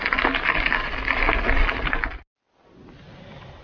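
Mountain bike rattling over a gravel dirt road, with many light, irregular clicks and clinks; the sound cuts off about two and a half seconds in.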